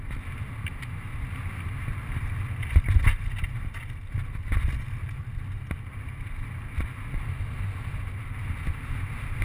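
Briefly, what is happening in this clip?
Mountain bike riding down a dirt track, heard from a camera mounted on the bike: wind on the microphone, tyres on the dirt and the bike rattling and knocking over bumps.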